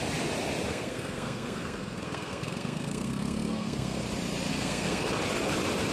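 Yamaha outboard motor running steadily on a small fibreglass fishing boat, over breaking surf. A wave crashes just before five and a half seconds in and is the loudest moment.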